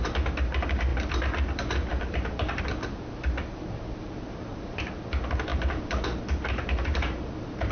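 Typing on a computer keyboard: a fast, irregular run of key clicks, with a short pause about halfway through.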